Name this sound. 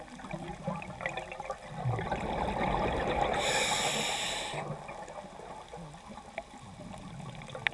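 scuba regulator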